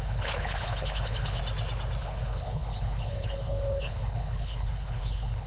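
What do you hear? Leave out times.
Evening chorus of frogs and insects at a waterhole: scattered short high chirps and calls over a steady low hum.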